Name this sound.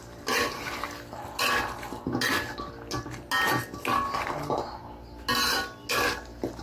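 wok and spatula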